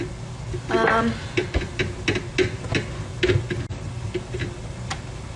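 Kitchen utensils knocking and clicking during food preparation: a run of short sharp knocks, roughly two a second, over a low steady hum.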